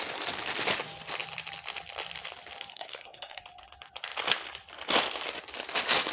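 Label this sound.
plastic packaging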